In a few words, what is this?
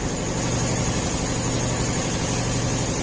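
machine hum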